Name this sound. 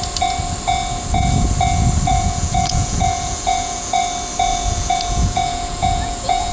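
level crossing bell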